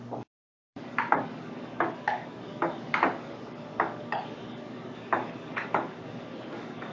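Table tennis rally on a wooden conference table: the celluloid ball clicks sharply off the tabletop and the paddles, the hits coming irregularly about a third of a second to a second apart. All sound drops out briefly about half a second in, and the rally stops about six seconds in, leaving only a few faint clicks.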